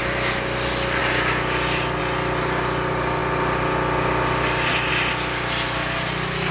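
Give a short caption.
Pressure washer running steadily, its high-pressure water jet spraying and hissing against a metal transmission case.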